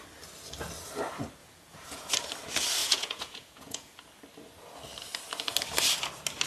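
A sheet of origami paper rustling and crackling as hands fold and crease its pleated edge, in two louder bursts about two and a half and five and a half seconds in.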